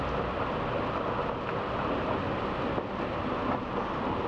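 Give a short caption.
Steady rushing noise of a thunderstorm, rain and wind together, with no distinct thunderclap.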